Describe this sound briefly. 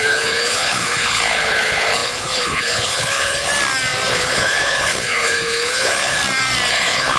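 Thunder Tiger Titan X50 nitro RC helicopter flying 3D aerobatics.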